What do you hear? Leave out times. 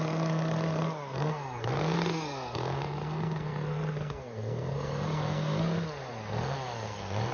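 Gasoline chainsaw running at high speed while carving wood.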